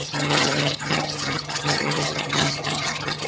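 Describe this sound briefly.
Electric blender running, churning falsa berries into a pulp.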